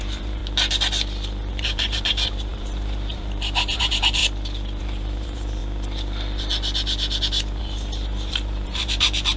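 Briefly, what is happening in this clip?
Hand sanding of small plastic model-kit parts: about five short bursts of quick back-and-forth rubbing strokes, separated by pauses.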